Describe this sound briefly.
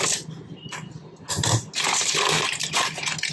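Food-delivery packaging being unwrapped: plastic and paper crinkling and rustling in irregular bursts, with a few sharp clicks, over a low steady hum.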